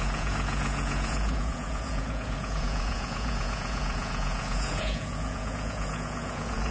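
Hitachi EX200 excavator's diesel engine running, pulling harder at times as the hydraulics work the boom and bucket. The machine is being tested on its newly swapped pilot lines, changed from John Deere (SAE) to Cat (ISO) control pattern. A brief sharp sound comes about four and a half seconds in.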